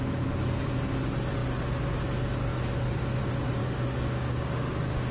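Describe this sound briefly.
Car engine running steadily.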